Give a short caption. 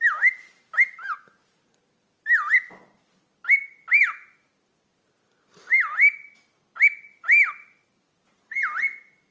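Young cockatiel calling.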